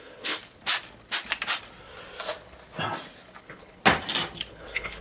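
Hand spray bottle misting water onto watercolour paints in a palette: a run of short, separate squirts. A duller knock about four seconds in.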